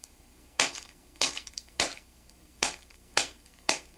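Hand smacking a self-inflating foil balloon pack seven times, sharp smacks about half a second apart, to burst the inner pouch that sets off the inflation.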